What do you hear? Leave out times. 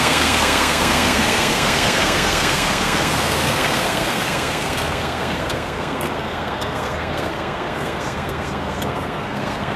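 Steady hiss of traffic on a wet street.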